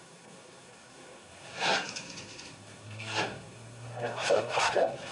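Metal drywall taping knife scraping wet joint compound, with single strokes about two seconds in and near three and a half seconds. Near the end comes a quick run of about four scrapes as the knife is wiped on the edge of the mud pan.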